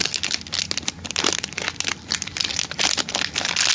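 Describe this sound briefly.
Clear plastic bag around a foam cupcake squishy crinkling as fingers handle and press it.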